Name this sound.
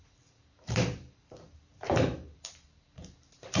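slime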